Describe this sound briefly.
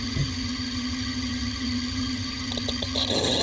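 Hitachi Ultrastar 15K300 15,000 rpm SAS hard drive spinning with a steady spindle whine, its heads ticking now and then while it initialises and idles.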